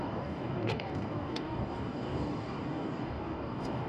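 Steady road and engine noise inside the cabin of a car cruising on a highway, with three short clicks: about a second in, shortly after, and near the end.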